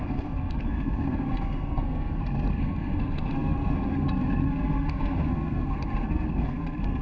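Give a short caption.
Steady low rumble of a bicycle ride on a gravel path: the tyres roll over gravel and wind buffets the GoPro's microphone.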